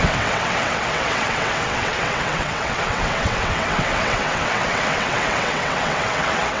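Heavy downpour: a dense, steady rush of rain pouring onto the street and the awning.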